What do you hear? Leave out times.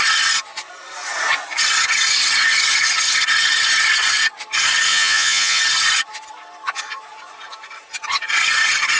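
A hand file scraping along the curved edge of a wooden form, working it down to a marked line.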